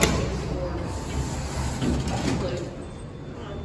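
A sharp click just after the start as an elevator's up-call button is pressed, followed by a steady low rumble.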